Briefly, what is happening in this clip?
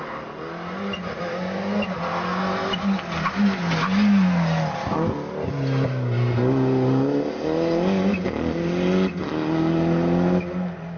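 Toyota Celica rally car's engine revving hard, its pitch climbing and dropping again and again as it accelerates through the gears and lifts for the hairpin.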